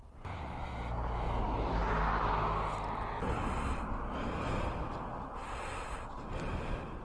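Wind buffeting the microphone: a rushing noise that swells about two seconds in and then eases, with low rumble under it.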